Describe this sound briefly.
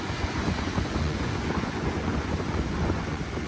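Rough sea surf breaking and foamy wash rushing up the sand in a continuous roar of noise that swells and eases, with wind buffeting the microphone.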